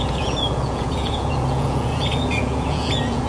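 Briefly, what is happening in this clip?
Small birds chirping over and over in short, high calls that glide up and down, over a steady low hum.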